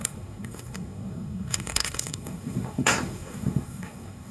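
Wooden toy train engines being handled and set down on a wooden floor: a scatter of light clicks and clacks, a quick cluster about two seconds in and the sharpest one about three seconds in.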